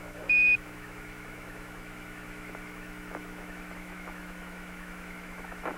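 Apollo air-to-ground radio loop: a single short, high Quindar beep under half a second in, the tone that marks the keying of a Mission Control transmission, then the steady low hum and hiss of the open radio channel with a few faint ticks.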